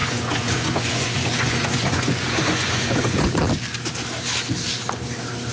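Rustling and small clicks of handling at a podium, with a few heavier low thumps about three seconds in, over a steady low electrical hum.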